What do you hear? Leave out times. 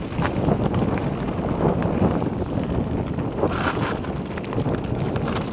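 Mountain bike descending a dirt trail at speed: tyres rolling over dirt and loose stones, and the bike rattling with many quick clicks. Wind buffets the microphone throughout.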